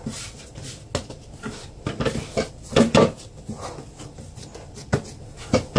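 Wooden pastry board knocking on the countertop while bread dough is pressed and rounded by hand on it, along with soft rubbing of the dough. A few sharp knocks, the loudest about three seconds in.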